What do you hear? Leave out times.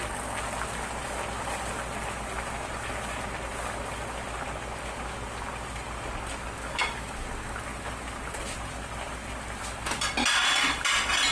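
Metal spoon clinking and scraping against a stainless steel cooking pot and a plate in short bursts.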